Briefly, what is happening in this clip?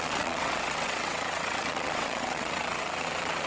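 Light helicopter running on the ground with its main rotor turning: a steady turbine whine over a low, pulsing rotor beat.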